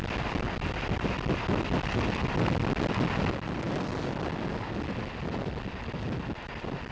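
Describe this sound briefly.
Strong wind buffeting the microphone of a motorcycle ridden at motorway speed on a wet road, over a steady rumble of engine and tyre noise.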